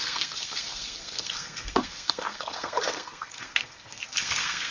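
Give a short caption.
Water splashing and sloshing as a plastic bucket is dipped into a rainwater barrel and filled.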